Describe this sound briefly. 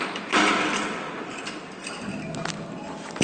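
Door hardware being worked by hand: a brass sliding bolt and metal latch on a wooden door, with many sharp metal clicks, clinks and knocks.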